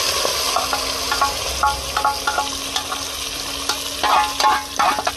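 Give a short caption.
Goat liver and vegetables frying in hot oil in a metal pot, a loud sizzle that slowly dies down.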